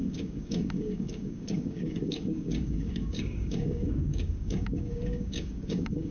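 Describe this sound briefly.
Hydraulic bottle jack in a shop press being pumped by hand.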